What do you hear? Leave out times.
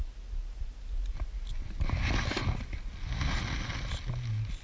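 Close handling noise as a small bass is held and turned in the hand right by the camera.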